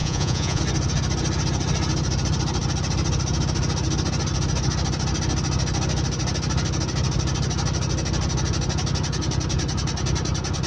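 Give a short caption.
Air-hydraulic truck jack running on compressed air, its pump pulsing rapidly and evenly with a steady hiss as the ram lifts a loaded dump truck axle.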